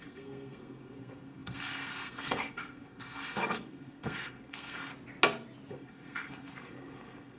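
A wheat paratha being pressed and pushed around a nonstick frying pan: a series of short rubbing, scraping strokes, with one sharp knock about two-thirds of the way through.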